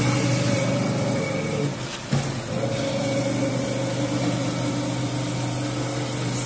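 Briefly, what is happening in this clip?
Knife grinding machine running: the electric motor and grinding wheel on the travelling head hum steadily as they grind along a long straight blade.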